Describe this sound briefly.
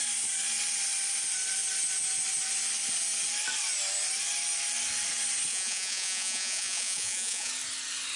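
Electric angle grinder with a wire cup brush scouring rust off a cast-iron lathe bed: a steady motor whine over a harsh scratching hiss, the whine dipping in pitch whenever the brush is pressed harder.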